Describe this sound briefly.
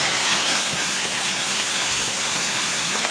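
Steady hiss of rain falling through the forest.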